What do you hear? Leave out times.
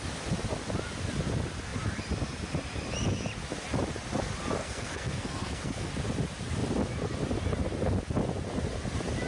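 Heavy wind buffeting the microphone over lake surf, with big waves breaking on the beach. The noise is loud and unbroken and rises and falls in gusts.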